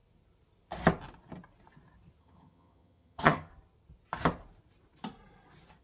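Kitchen knife slicing through eggplant onto a cutting board: about five separate cuts, each a sharp knock on the board, spaced unevenly a second or so apart.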